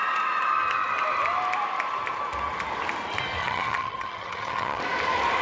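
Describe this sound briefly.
Crowd cheering and shouting in a large hall.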